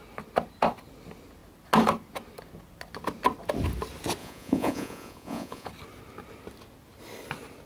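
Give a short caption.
Irregular clicks, scrapes and rustles close to the microphone.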